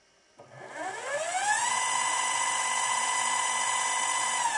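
Servo-motor, belt-driven spindle of a DIY micro lathe built from a CNC rotary axis, spinning up to 1000 RPM with a rising whine, running steadily, then starting to wind down near the end with a falling whine.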